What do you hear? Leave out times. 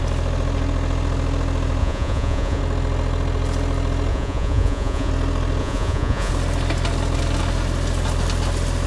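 Kubota KX033-4 mini excavator's diesel engine running steadily while the bucket works through briars and brush.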